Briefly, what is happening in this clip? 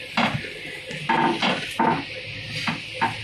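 Spatula knocking and scraping on a non-stick pan as toasted sandwiches are flipped over: a string of about ten short, irregular knocks and scuffs.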